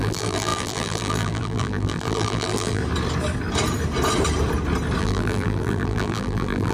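Construction-site machinery and handwork: a steady low engine rumble with irregular clinks and scrapes of shovels and stones, and one sharper knock near the end.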